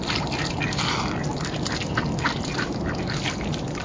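White mallard ducks quacking, a quick, irregular run of short sounds.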